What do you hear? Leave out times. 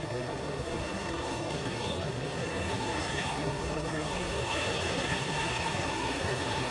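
CNC router spindle cutting sheet stock: a steady high whine with several overtones over a rush of noise.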